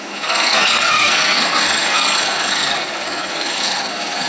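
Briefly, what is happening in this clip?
Radio-controlled crawler truck's electric motor and gears whining in short bursts as the throttle is worked, the pitch rising and falling, with tyres scraping and grinding over sticks, stones and mud.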